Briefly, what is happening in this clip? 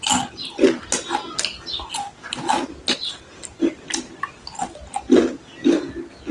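A person chewing food, with irregular sharp crunches and mouth clicks.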